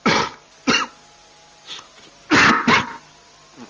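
A person coughing: four short coughs in two pairs, the second pair about two and a half seconds in.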